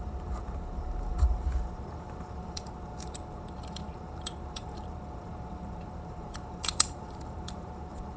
Sound effects > Objects / House appliances
FOLYProp-Blue Snowball Microphone, MCU Ink Cap, Open, Close Nicholas Judy TDC
An ink cap opening and closing.